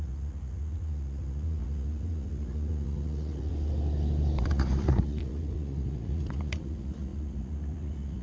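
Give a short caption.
A steady low mechanical hum and rumble made of several held tones.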